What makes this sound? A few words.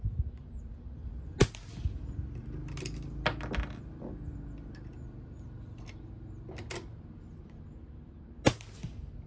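rifle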